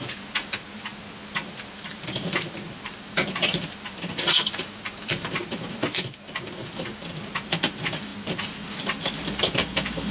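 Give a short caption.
Chicken wire being worked with pliers in gloved hands: irregular small metallic clicks and ticks as cut wire ends are bent over and pushed through the mesh to join the seam.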